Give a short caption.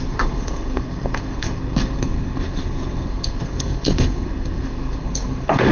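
Hands opening a cardboard retail box: scattered taps, scrapes and clicks of cardboard, with a few sharper knocks.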